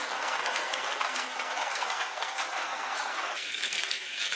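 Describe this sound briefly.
Plastic building blocks clicking and knocking as the parts of a toy excavator are fitted together.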